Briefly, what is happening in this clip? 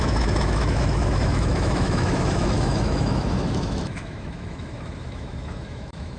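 Class 50 diesel locomotive's English Electric 16-cylinder turbocharged engine working hard as it pulls away with a train, getting louder as it approaches. A high whistle rises as it comes close and falls away as it passes.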